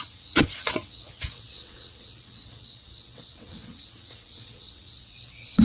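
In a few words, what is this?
chopping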